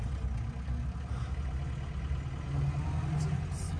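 Engine and road noise of a 1994 Mahindra jeep heard from inside its cab while driving, a steady low drone.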